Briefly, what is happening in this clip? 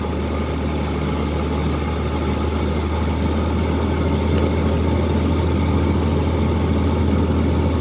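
Twin-turbo diesel truck engine running under way, heard from inside the cab.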